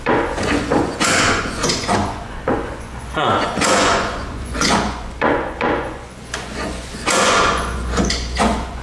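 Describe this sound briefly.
Hands working on the metal engine parts around an old golf cart's air filter and carburetor: irregular knocks, clanks and scrapes, many in quick succession.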